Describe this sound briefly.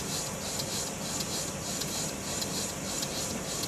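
Stuart model beam engine running on compressed air, with a steady rhythmic beat of exhaust puffs and light mechanical clatter from its slide valve, linkages and flywheel; the valve has just been retimed to admit air at each end of the stroke.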